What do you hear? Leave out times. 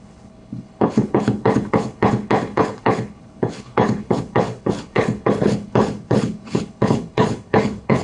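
Kitchen knife chopping king oyster mushrooms on a wooden cutting board. A few slow single cuts come first.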